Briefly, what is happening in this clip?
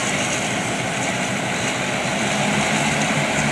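Passenger hovercraft's engines and ducted propellers running loudly and steadily with a deep hum.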